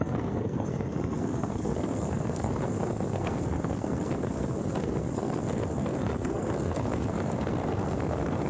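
Steady, loud wind buffeting the microphone of a camera carried by a rider moving at speed.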